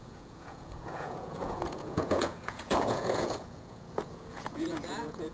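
Skateboard on concrete: wheels rolling, a few sharp clacks of the board, and one loud slap of the board hitting the ground about two and a half seconds in, followed by more rolling.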